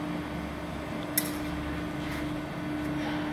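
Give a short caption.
Steady hum of a hydraulic press brake's pump unit running with the ram at rest: a constant mid tone over a low drone.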